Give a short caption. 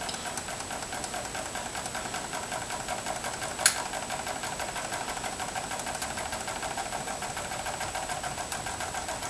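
Small homemade copper-top Stirling engine running with a fan blade on, its crank and pistons making a faint, fast, even mechanical clatter that grows slightly louder as it gathers speed.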